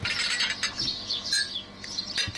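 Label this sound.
cutlery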